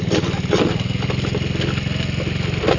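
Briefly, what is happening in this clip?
Small motorcycle engine idling steadily close by.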